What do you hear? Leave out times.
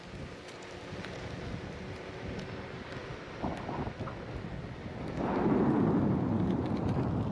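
Wind buffeting the camera microphone while an electric unicycle is ridden along a road.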